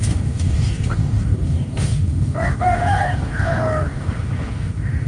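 A rooster crowing once, a single drawn-out call of about a second and a half that starts midway through and tails off.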